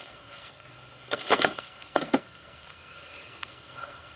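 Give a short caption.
A few sharp knocks and clicks.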